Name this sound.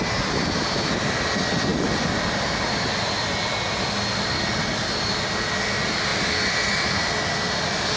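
jet engine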